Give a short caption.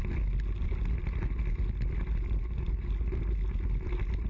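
Loud, steady wind rumble on the microphone of a camera riding down a mountain-bike descent, mixed with the rumble and rattle of the tyres rolling over a gravel forest track.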